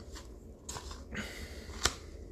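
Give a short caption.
A string of light, irregular clicks and taps.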